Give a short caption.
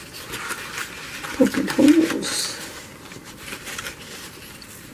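Paper handling: a paper cut-out being slid and pressed into slits in a photo page, with light rustles and small taps of fingers on paper.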